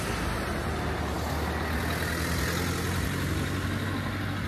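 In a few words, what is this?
engine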